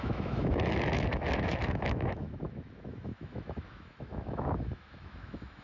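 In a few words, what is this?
wind noise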